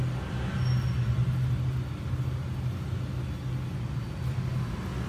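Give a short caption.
A steady low rumble throughout.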